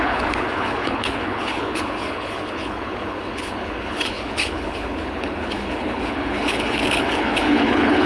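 Scissors snipping through glitter EVA foam, then light clicks and rustles of the foam pieces being handled, with one sharper click about a second in, over a steady background hiss.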